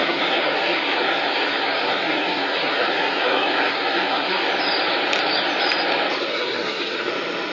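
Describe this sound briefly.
Class 450 Desiro electric multiple unit pulling away from the platform: a steady rush of running noise.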